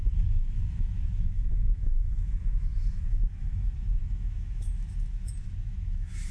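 Inside a moving car's cabin: a steady low rumble of engine and road noise, with a few faint light jingles and a short hiss near the end.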